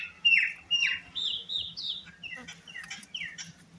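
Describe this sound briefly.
Caged grey francolins (teetar) calling.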